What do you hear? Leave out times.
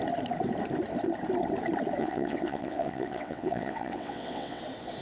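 Scuba diver breathing through a regulator underwater.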